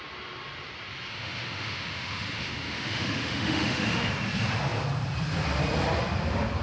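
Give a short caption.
Airbus A320-family jet's engines passing on the runway, the noise building steadily as the aircraft nears.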